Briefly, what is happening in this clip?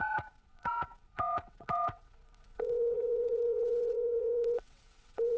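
Touch-tone telephone dialing: six short keypad beeps in quick succession.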